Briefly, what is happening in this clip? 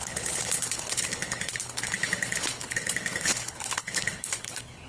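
Airsoft guns firing in rapid bursts of evenly spaced shots, with scattered single sharp cracks in between.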